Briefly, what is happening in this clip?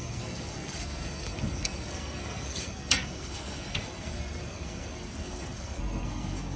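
A steady low rumble with a few faint clicks.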